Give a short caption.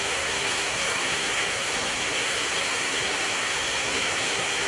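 Flour-coated potato fritters deep-frying in hot oil, a steady sizzle with a few faint pops.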